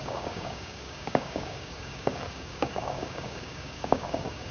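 Wooden spatula stirring thick chocolate soufflé batter in a large stainless steel bowl: soft scraping through the batter with a handful of sharp taps at irregular intervals as the spatula knocks against the bowl.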